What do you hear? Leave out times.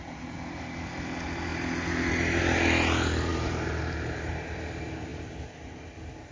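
A motor vehicle passing by.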